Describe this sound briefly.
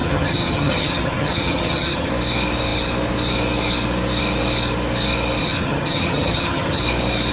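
Scale model 1802 Boulton and Watt bellcrank engine running slowly on compressed air: a regular, rhythmic rasping hiss of air and moving parts, with a thin steady high whistle under it.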